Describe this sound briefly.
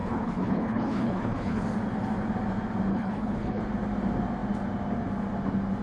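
IGR7000-series electric train running, heard from inside the car: a steady rumble of wheels on rails with a low steady hum.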